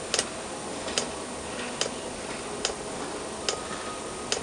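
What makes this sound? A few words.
fuel pump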